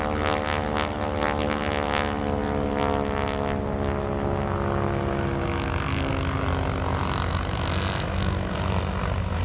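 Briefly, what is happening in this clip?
North American SNJ-6 Texan's Pratt & Whitney R-1340 Wasp radial engine and propeller droning through an aerobatic routine.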